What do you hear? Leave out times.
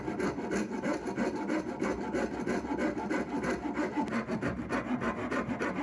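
A hand tool with a thin metal shank worked back and forth through a clamped wooden block, scraping and cutting the wood.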